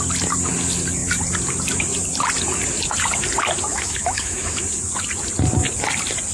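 Calm river water splashing and sloshing close to the microphone as a person moves through it, with small irregular splashes and a louder double splash about five and a half seconds in.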